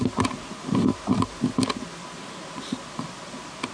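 Soft, irregular clicking and smacking, mostly in the first two seconds: a young long-tailed macaque mouthing and chewing something from its fingers.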